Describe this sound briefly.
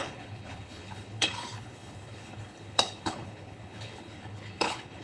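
Chicken intestines frying and sizzling in a nonstick wok while a spatula stirs them, scraping and knocking against the pan in irregular strokes.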